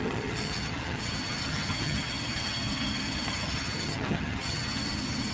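Benchtop mortising machine running, its motor giving a steady high whine over the rough noise of the cutter chewing into a hardwood chair part.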